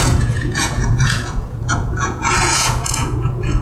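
Edge beveler shaving the edge of a leather holster piece: several short, faint scraping strokes as the blade peels a curl off the corner.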